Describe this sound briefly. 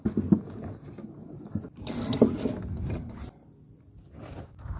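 Handling noise of an acoustic guitar being taken out of a soft gig bag.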